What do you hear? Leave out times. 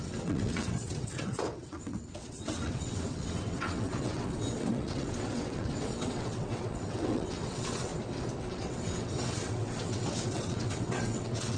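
Scrap iron scraping and clattering, with short squeals of metal on metal, over a steady mechanical din.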